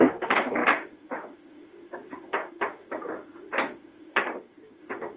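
Short, soft rustles and knocks at irregular intervals, about a dozen of them, from a child moving about close to the microphone.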